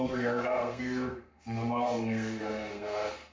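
A tongue-and-groove board being slid along a miter saw stand, wood rubbing and squeaking in two long drawn-out strokes, the second starting about one and a half seconds in.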